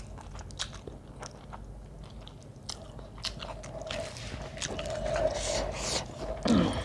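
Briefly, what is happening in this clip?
Close-miked chewing and eating by hand: many small wet mouth clicks and crunches, with a few louder bites and mouth sounds.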